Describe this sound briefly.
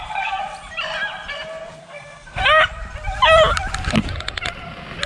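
Pack of rabbit beagles baying.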